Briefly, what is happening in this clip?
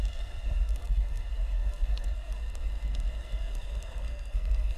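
Muffled underwater sound heard through a camera's waterproof housing: a steady low rumble of moving water.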